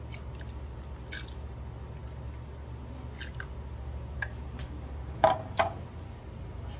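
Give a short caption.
Water poured from a plastic measuring cup into a pan of braising pork hock, with scattered drips and small pops of liquid over a steady low hum.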